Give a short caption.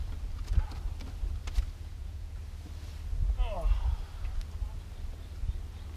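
Steady low rumble of wind on the microphone.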